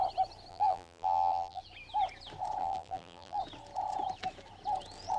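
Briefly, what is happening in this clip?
Ring-necked dove (Cape turtle dove) cooing a rhythmic phrase over and over.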